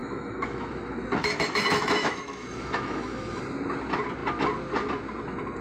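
JCB 220 excavator's hydraulic rock breaker hammering rock: rapid runs of sharp metal-on-stone blows over the steady running of the excavator's diesel engine. The loudest spells of hammering come from about one to two seconds in and again around four to five seconds in.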